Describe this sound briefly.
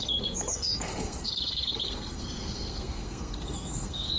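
Small birds chirping and calling.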